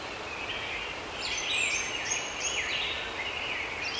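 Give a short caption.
Birds calling and chirping outdoors.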